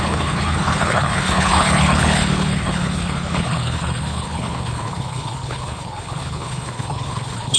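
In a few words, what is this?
motorcycle engine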